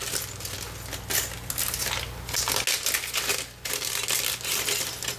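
Sheets of paper being handled, giving faint, irregular rustling and crinkling.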